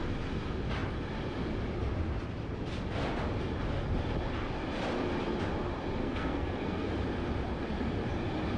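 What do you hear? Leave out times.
Freight train rolling past at close range: a loud, steady rumble of steel wheels on rail, with irregular clacks as wheelsets cross rail joints.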